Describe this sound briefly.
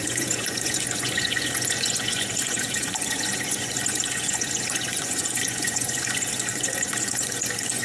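Aquarium aeration: a steady stream of air bubbles breaking at the water surface, heard as continuous bubbling and trickling with fine crackles, over a constant low hum.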